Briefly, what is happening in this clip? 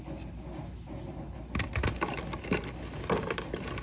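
A glitter-coated grey reformed chalk block crushed in the fist, crunching and crumbling with crisp crackles.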